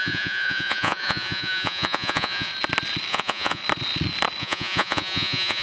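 Tiger's Revenge firework going off in rapid cracks and pops. A high whistle from the rising tails fades out in the first two or three seconds, and the crackling of coloured stars carries on after it.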